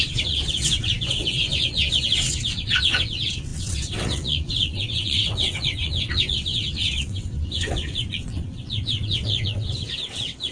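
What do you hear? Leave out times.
A pen of several-week-old chicks peeping, many high cheeps overlapping without pause.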